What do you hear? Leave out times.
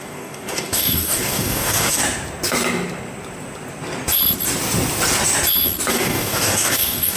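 Ultrasonic mask earloop welding machine with folding and counting conveyor running.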